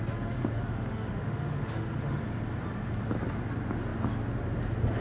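Steady background noise of a restaurant dining room: a constant low hum under a general din, with a few faint clicks.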